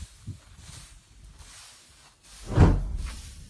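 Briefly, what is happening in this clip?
Dry rice straw rustling and swishing as it is dragged and gathered with a wooden pole, in repeated strokes.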